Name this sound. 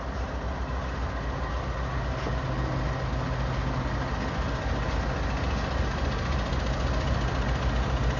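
diesel locomotive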